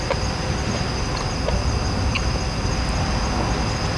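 Crickets chirping steadily in a continuous high drone, over a low steady rumble, with a few faint light clicks.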